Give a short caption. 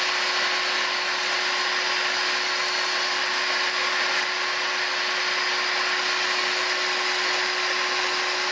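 A 230 mm (9-inch) angle grinder with a standard metal-cutting disc, clamped disc-up in a vice, runs at a steady full speed with one constant pitch.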